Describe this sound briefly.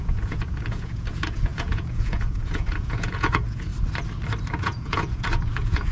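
Socket wrench clicking in quick, irregular runs as a 7 mm nut is unscrewed on an extension. The nut holds the ground connection of the rear turn-indicator lamp, which is suspected of a poor, intermittent contact.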